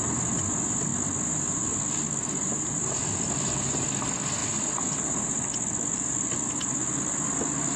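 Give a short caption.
Continuous high-pitched drone of an insect chorus, unbroken and even. Underneath it.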